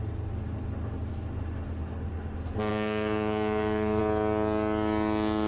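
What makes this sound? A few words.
ship horn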